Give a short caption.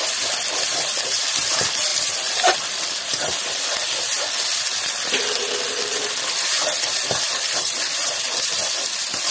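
Masala paste of onion, garlic, ginger and chilli sizzling in hot oil in a metal kadai, stirred and scraped with a metal spatula while it is fried down.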